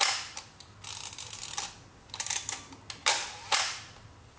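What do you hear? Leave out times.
Kiev-19 35mm SLR worked by hand: its shutter is fired with a sharp clack and the film advance lever wound to re-cock it, over and over.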